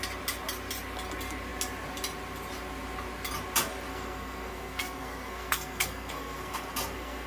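Steady hum of running inhalation and oxygen therapy equipment with a faint high whine, broken by scattered light clicks and ticks.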